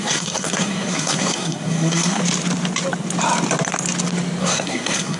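Irregular knocks, clicks and rustles as a landing net holding a carp is hauled out of the water and set down on a gravel bank. There is a cluster of sharp knocks about three and a half seconds in.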